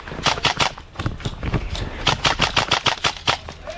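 Airsoft rifle firing quick strings of sharp shots, about six a second: three about half a second in, then a run of about eight from around two seconds in.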